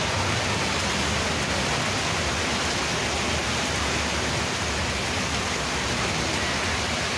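Steady rain falling on a fishing pond's water surface, an even hiss.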